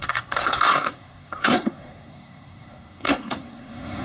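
A plastic cassette being put into the cassette door of a top-loading Intel CD 2100 cassette deck: rattling clicks for about a second and a sharp click, then two quick clicks near the end as the door is shut. A faint steady hum from the deck's transformer is under the quiet gap.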